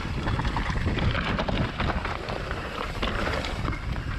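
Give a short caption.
Wind rumbling on a helmet camera's microphone during a fast mountain-bike descent, mixed with a constant clatter of knocks and rattles from the enduro bike and its tyres over rough trail.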